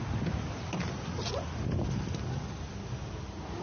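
A VW Polo's door being opened: one sharp latch click about a second in, followed by brief rustling and knocking as the door swings open.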